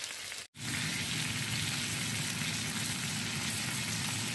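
Steaks frying in melted butter with garlic and thyme, a steady sizzle from the pan. The sound drops out briefly about half a second in, then the sizzle comes back a little louder.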